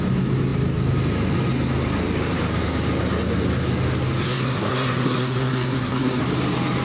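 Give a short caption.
Freight train cars rolling steadily past on a curve, wheels clattering on the rails.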